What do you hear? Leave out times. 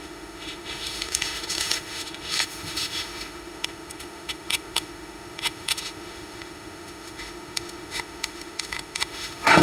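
Leftover toner-transfer paper being scraped and rubbed off a copper circuit board with a pointed tool and cloth: scattered short scratchy clicks and ticks.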